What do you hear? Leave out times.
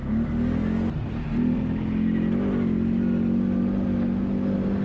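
Quad bike (ATV) engine running under throttle while being ridden.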